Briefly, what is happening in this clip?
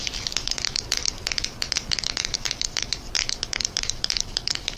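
Close, rapid fingernail scratching and tapping on a small cosmetic item, a dense run of fine crackly clicks.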